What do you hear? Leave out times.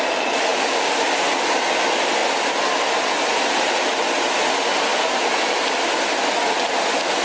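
Steady rush of flowing water in an indoor water park, an even, unbroken noise.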